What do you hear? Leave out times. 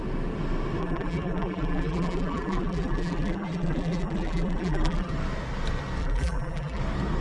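Iveco truck's diesel engine running, heard from inside the cab as the truck moves slowly.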